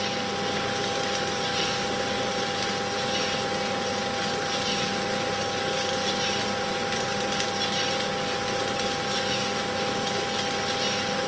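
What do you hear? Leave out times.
Cine film projector running.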